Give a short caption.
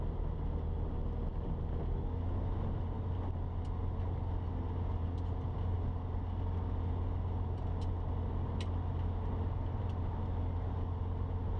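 Light aircraft's propeller engine running steadily at low power while taxiing, heard from inside the cockpit as a constant low drone.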